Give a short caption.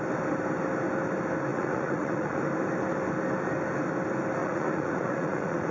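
Steady in-flight cabin noise of a Boeing 757: jet engine and airflow noise heard from a window seat, with a constant hum-like tone running through it.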